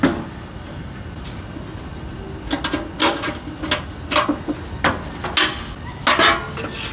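Thin sheet-metal parts of a portable charcoal grill clanking and knocking as its lid and slide-out tray are handled. There are a couple of knocks at first, then a run of sharp metallic clanks from about two and a half seconds in.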